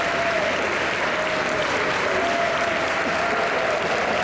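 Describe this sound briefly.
Audience clapping steadily.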